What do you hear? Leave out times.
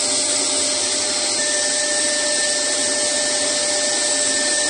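Paint being sprayed.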